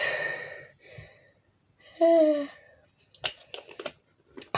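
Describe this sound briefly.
Breathy exhale after a gulp of drink.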